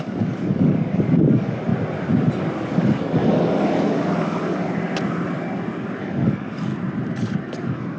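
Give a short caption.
Wind buffeting the microphone of a phone carried on a moving bicycle.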